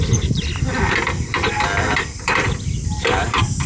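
Single-cylinder diesel engine of a two-wheel walking tractor running with a low, continuous rumble, over which come sharp, irregular knocks.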